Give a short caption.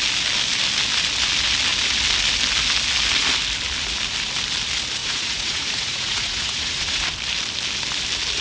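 Floor fountain's rows of water jets shooting up from the paving and splashing back onto the wet stone, a steady hiss of falling water.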